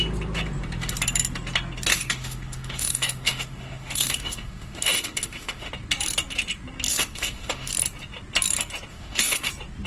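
Hand ratchet wrench clicking as a bolt is tightened on a steel trailer dolly frame: repeated runs of quick pawl clicks with the back-and-forth strokes of the handle. A low drone fades out over the first few seconds.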